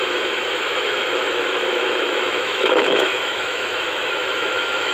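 Static hissing steadily from the speaker of a 1987 Sony Dream Machine clock radio as its tuning dial is turned between stations, with a brief louder burst about three seconds in.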